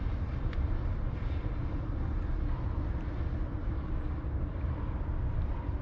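Wind buffeting the microphone: a steady, uneven low rumble with a fainter hiss above it.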